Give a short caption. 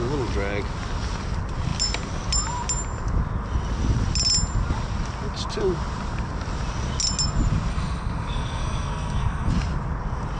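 Steady low wind rumble on the microphone while a spinning reel is cranked, retrieving a lure.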